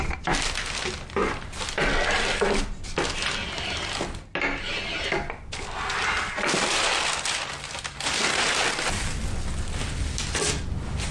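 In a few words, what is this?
baking paper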